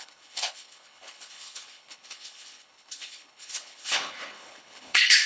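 Soft rustling of magazine pages and handling noises, then near the end two loud, sharp clicks close together: a dog-training clicker pressed and released to mark that the dog has stayed in its bed.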